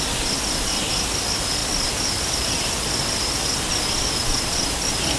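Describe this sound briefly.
Insect chirping outdoors in a steady, even, high-pitched pulsing rhythm that carries on unbroken, with a few faint short chirps scattered through it.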